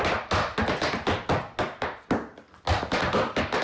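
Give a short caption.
Irish dance hard shoes beating out treble reel steps on a hard floor: a fast run of sharp clicks and stamps.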